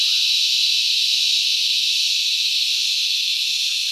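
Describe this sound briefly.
Insects buzzing in a high, steady chorus.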